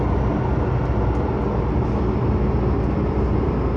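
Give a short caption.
MTR Island Line M-Train heard from inside a passenger car as it runs: a steady rumble of wheels and running gear.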